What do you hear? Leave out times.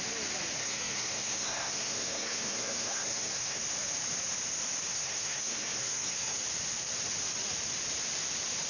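Waterfall: a steady, loud rush of water pouring over rocks, with faint voices of people underneath.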